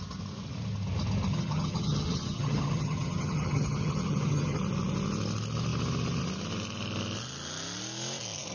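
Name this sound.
car engine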